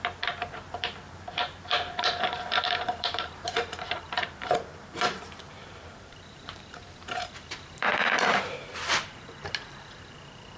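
Metal clinks and taps of a screwdriver and grinder parts as the grinding wheel is swapped on a tool and cutter grinder, some clinks ringing briefly. A louder scrape comes about seven and a half seconds in.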